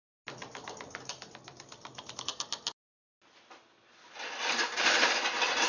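Homemade compressed-air engine running, its valve gear and push rods clicking in a quickening rhythm for a couple of seconds before cutting off. After a short gap, a hiss of compressed air swells up and dies away near the end.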